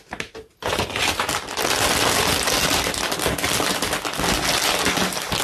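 Small plastic bags of diamond painting drills crinkling as they are handled. The crinkling starts about half a second in and gets louder shortly after.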